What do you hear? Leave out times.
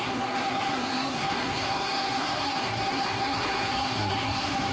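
MakerGear M2 3D printer printing.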